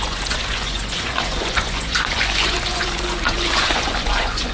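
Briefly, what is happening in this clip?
Chopped greens being tossed and mixed with chopsticks in a large bowl: a soft, wet rustling with a few sharp clicks.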